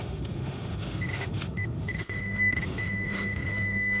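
Garrett Pro-Pointer pinpointer sounding as it is probed through sandy gravel. It gives a few short high beeps about a second in, which quicken into a near-continuous steady tone over the last second as it homes in on a buried target. Its tip scrapes through the sand and gravel throughout.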